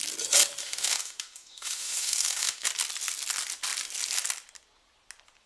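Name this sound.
hand mixer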